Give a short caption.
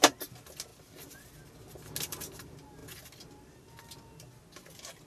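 Handling noises: scattered knocks, clicks and light clatter as a gas hob is set into its cutout in the worktop.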